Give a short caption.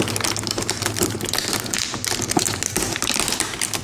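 Plastic shrink-wrap film on a cardboard router box crinkling and crackling as the box is handled and the wrap is worked open.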